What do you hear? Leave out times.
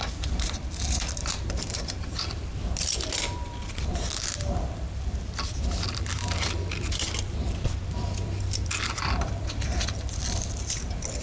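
Adhesive tape being pulled off its roll and torn in several short peeling rasps, with light clicks as it is handled and pressed onto a small metal buzzer module.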